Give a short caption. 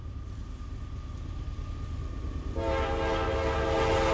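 Approaching CSX freight train's locomotive horn sounding a chord in four blasts.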